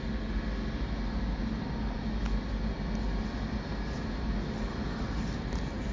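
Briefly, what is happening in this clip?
An NMBS/SNCB AM08 Desiro electric multiple unit pulling slowly into an underground platform, a steady rumble of traction motors and wheels echoing in the tunnel.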